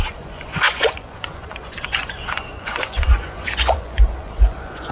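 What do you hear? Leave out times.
Scattered small clicks and knocks of handling, irregular and quiet, with a few low thumps.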